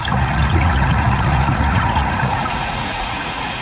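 Underwater sound picked up by a submerged camera: a continuous rush of water with a low rumble and faint crackling, the rumble easing off in the second half.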